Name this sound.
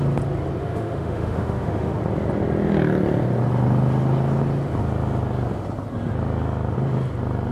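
motorcycle engine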